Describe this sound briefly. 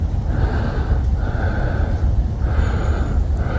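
A person's faint breathing close to the microphone.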